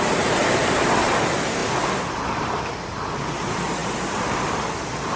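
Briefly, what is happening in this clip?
Rowing machine whooshing as it is rowed.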